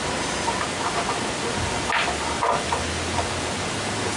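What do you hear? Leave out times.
Scattered light metallic clicks and clinks of hand work on a Nissan KA24E engine's timing-chain area, as the old hydraulic chain tensioner and its fasteners are worked loose. The taps come irregularly, a dozen or so.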